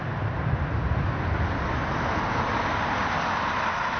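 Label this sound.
jet airliner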